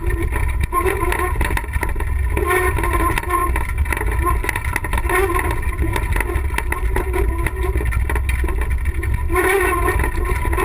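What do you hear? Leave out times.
All-terrain wheelchair rolling down a rough gravel track: a steady low rumble with frequent knocks and rattles of the frame over stones, picked up by a camera riding on it.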